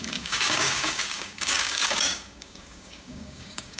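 Plastic bubble wrap crinkling as bubble-wrapped organiser parts are handled, in two spells that stop a little over two seconds in. A few faint ticks follow.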